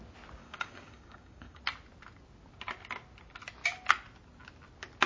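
Batteries and a plastic battery cover being fitted into a portable radio: a series of small, irregular clicks and knocks, the loudest few in the second half.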